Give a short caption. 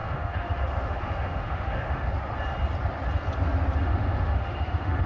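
Train rumbling low and steady on the tracks, with a faint bell dinging at a steady rhythm.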